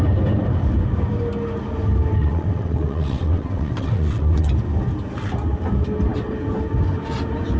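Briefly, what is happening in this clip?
Electric tram running on street track, heard from inside the front of the car: its traction motors whine up in pitch as it pulls away and speeds up, over a steady rumble of wheels on rails.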